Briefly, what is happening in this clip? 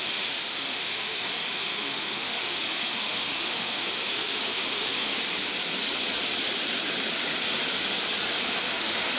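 Cicadas buzzing in a steady, high-pitched drone.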